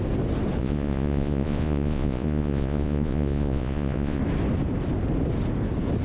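Steady wind and road noise from a moving car, with wind buffeting the camera's microphone. Frequent short crackles run through it.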